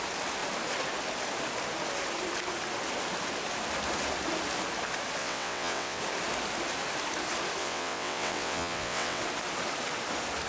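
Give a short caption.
Water splashing and churning steadily as front-crawl swimmers' arms and kicks break the surface of a pool lane, close by.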